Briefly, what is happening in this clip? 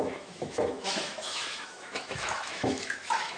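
Damp, crumbly artemisia dough being stirred and worked by hand, with irregular knocks and taps of a utensil and cleaver on the basin and counter.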